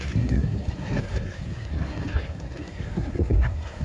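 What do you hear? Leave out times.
Wind buffeting the microphone in irregular low rumbling gusts, with a few faint ticks over it.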